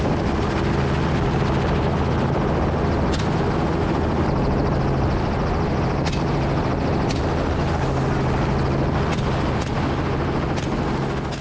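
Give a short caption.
Helicopter running steadily in flight, its rotor and engine drone constant.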